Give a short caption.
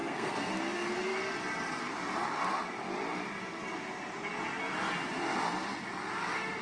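Several stock car engines racing on a dirt oval, each revving up and backing off in turn as the cars come through the bend, so the pitch keeps rising and falling in overlapping waves.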